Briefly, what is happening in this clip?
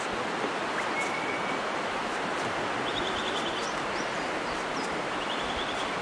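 Steady, even hiss of beach ambience, wind and distant surf, with faint high bird chirps.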